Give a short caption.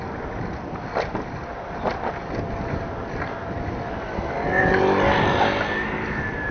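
Steady riding noise from a moving bicycle: tyre and wind rush with scattered small clicks and rattles.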